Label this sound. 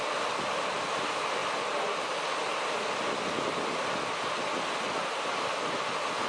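truck engine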